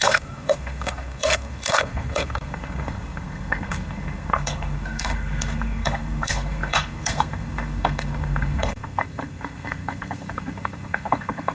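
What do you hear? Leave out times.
Irregular sharp clicks and light clinks, some ringing briefly.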